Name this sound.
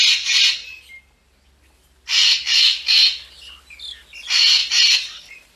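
treepie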